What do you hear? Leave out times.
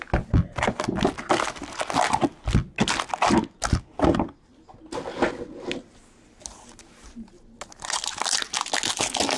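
Hands opening a hobby box of Upper Deck Extended Series hockey cards and ripping open the packs: irregular sharp crinkles and tears of wrapper and cardboard.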